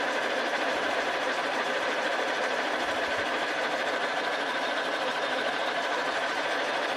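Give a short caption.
Carlton radial arm drill running at 200 RPM under power down-feed, a 1-inch twist drill cutting through a metal workpiece.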